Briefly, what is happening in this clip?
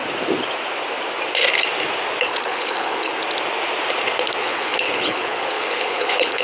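Sharp, irregular clicks and taps of small birds pecking at and handling seeds on a wooden feeder tray, in two bursts.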